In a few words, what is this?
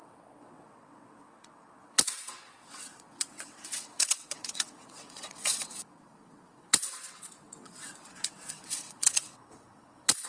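pellet gun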